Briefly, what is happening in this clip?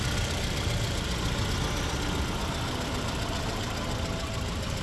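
1989 Volvo 240DL's four-cylinder engine running at a steady idle, heard close under the open hood.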